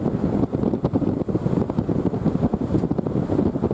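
Strong wind buffeting the microphone: a loud, dense, gusty rumble with rapid flutter and no pitch, from thunderstorm squall-line winds.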